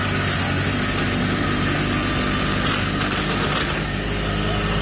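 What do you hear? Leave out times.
Chainsaw running steadily at high revs, cutting through the base of a large tree trunk during felling.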